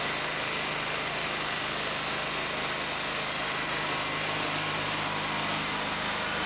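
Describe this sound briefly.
Engine of a heavy-haulage multi-axle transporter running at an even pitch as it moves the load slowly.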